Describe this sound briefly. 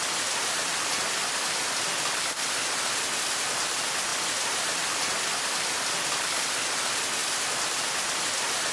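Rushing water, an even hiss across the whole range.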